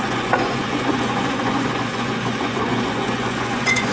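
Atlas metal lathe driven by its 1/3 hp electric motor, running steadily, with a sharp click about half a second in and a brief tick near the end.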